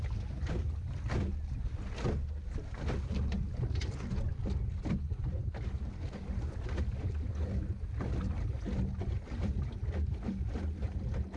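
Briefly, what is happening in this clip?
Wind rumbling loudly on the microphone aboard an Optimist sailing dinghy under way, with many short slaps of water against the hull.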